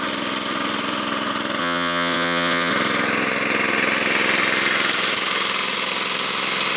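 Small petrol engine running steadily at constant speed, driving a chakki that grinds chickpeas into sattu flour.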